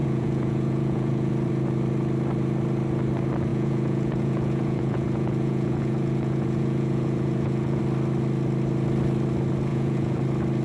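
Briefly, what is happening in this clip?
Vehicle cruising at a steady speed: a constant engine and road drone with a steady low hum that does not change.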